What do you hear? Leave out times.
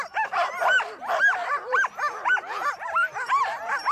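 Many harnessed sled dogs barking and yipping excitedly at once, a dense overlapping din of short high calls: the eager clamour of teams impatient to run at a race start.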